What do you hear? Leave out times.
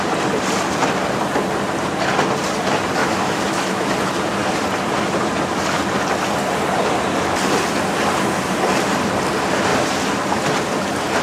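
Small motor boat's engine running steadily under way, with water sloshing past the hull and wind buffeting the microphone; brief splashy hisses come and go.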